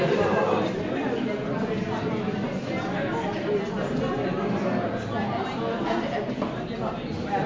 neoscenes: Field Gallery opening
Jodi meets Kim.
Berlin, Germany, 1 June 2008